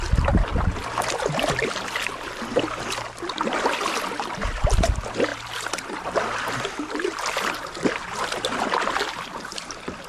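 Kayak paddle strokes in calm water: blades dipping, splashing and dripping, with two low rumbles near the start and about four and a half seconds in.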